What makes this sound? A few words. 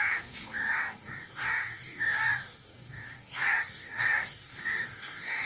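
crow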